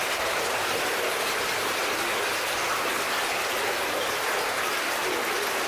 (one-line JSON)
{"title": "Differdange, Luxembourg - Underground mine", "date": "2015-11-22 11:30:00", "description": "A deep underground mine ambience, walking in water, mud and abandoned tunnels.", "latitude": "49.52", "longitude": "5.86", "altitude": "405", "timezone": "Europe/Luxembourg"}